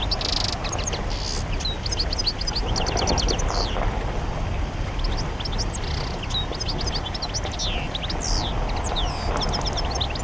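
Small birds chirping in quick twittering series, with a faint steady low hum underneath.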